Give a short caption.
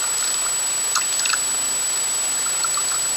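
Kayak paddle strokes: small drips and light splashes of water off the blade, with a few sharp clicks.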